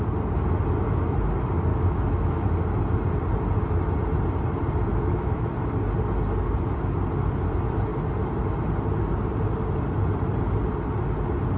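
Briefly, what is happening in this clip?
Steady cabin noise aboard an Airbus A220-300 in flight, heard from a window seat near the front: a constant low rumble of airflow and the Pratt & Whitney PW1500G geared turbofans, even and unchanging.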